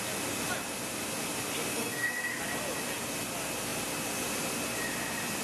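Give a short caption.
Steady running noise from a Mazak Megaturn vertical turning lathe.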